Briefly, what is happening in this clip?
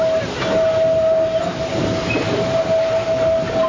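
Steam train running, heard from an open passenger car.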